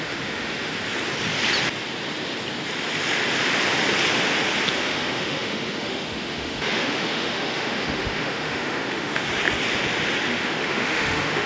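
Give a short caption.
Small waves washing against a sandy shore, a steady hiss that swells and eases, with some wind.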